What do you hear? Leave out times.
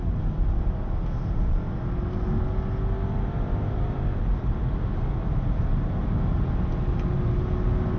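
Car engine idling.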